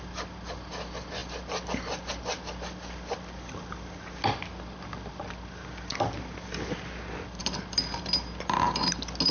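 Paintbrush scrubbing quickly back and forth over a painted board, about five strokes a second, wetting the acrylic with drying-time extender. After that come a few sharp clicks and a short clatter near the end.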